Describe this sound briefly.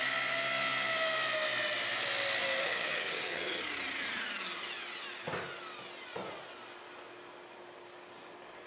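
Blade Nano CP X micro RC helicopter's motor and rotor whine spooling up, holding a high whine whose pitch wavers as it flies.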